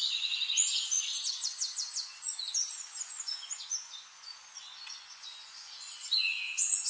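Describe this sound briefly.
Birdsong.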